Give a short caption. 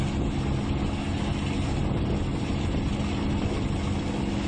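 Engine of an 8060 combine harvester running steadily under load as it harvests rice, a continuous drone with a steady low hum.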